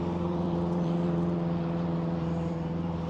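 A steady mechanical drone, like a motor or engine running, holding one unchanging pitch, over a wash of outdoor background noise.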